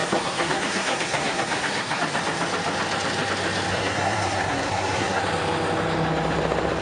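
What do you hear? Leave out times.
A Class 19D steam locomotive passes close by with a loud rush of exhaust and steam. After it go the coaches, rolling past more quietly with a clickety-clack of wheels over the rail joints.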